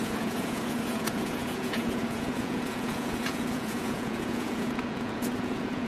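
Steady running hum of the desktop laser engravers' exhaust blowers and cooling fans, with a few light clicks and taps from handling the keychain pieces.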